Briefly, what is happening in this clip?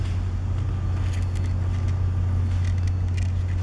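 Steady low hum of a container ship's machinery heard on the enclosed navigation bridge, with faint clicks and rustles from the camera being handled.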